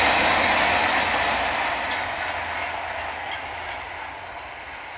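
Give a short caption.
A freight train hauled by an SNCF BB 67400 diesel locomotive approaches and passes. The locomotive's steady tones come first, one high tone slowly falling in pitch.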